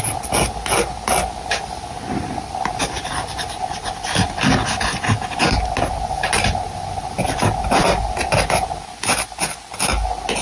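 Palette knife scraping and dabbing thick paint onto a stretched canvas in short, irregular strokes, faint.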